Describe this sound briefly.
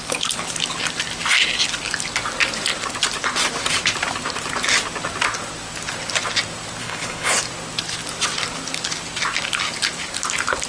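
Miniature pinscher gnawing a piece of raw chicken.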